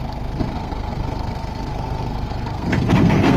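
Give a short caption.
Wheel loader's diesel engine idling steadily.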